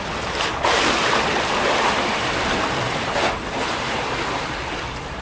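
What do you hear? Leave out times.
Small harbour waves washing against a concrete seawall.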